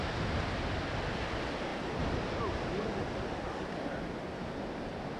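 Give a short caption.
Ocean surf washing ashore, a steady rushing noise.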